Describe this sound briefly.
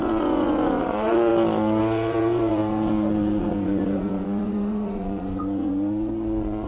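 Engine and propeller of an Edge 540 aerobatic model plane droning in flight, its pitch rising and falling as it manoeuvres.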